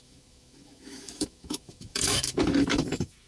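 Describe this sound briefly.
Steel marking tools and a pencil being handled on a beech block on a wooden workbench: a string of clicks, clinks and knocks.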